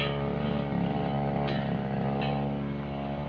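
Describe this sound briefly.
Backpack brush cutter's small engine running at working speed, its pitch wavering up and down as the blade cuts through grass and weeds, with occasional sharp ticks as the blade strikes woody stems.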